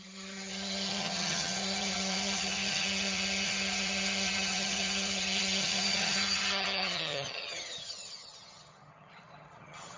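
Random orbital sander running steadily as it sands cured thickened-epoxy filler flush on a fiberglass boat deck, a steady motor hum with a hiss of abrasion. About six and a half seconds in it is switched off and winds down, its pitch falling.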